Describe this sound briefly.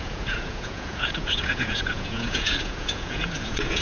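Metal gate and chain being handled.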